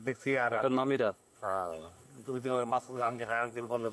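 A man talking, with a steady high-pitched drone of insects behind him throughout.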